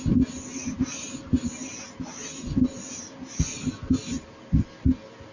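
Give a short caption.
A cotton swab rubbed against a microphone grille close up.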